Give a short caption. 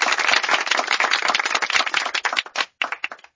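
Wind on the microphone.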